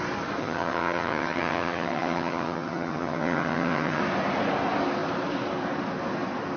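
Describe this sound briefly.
Road traffic.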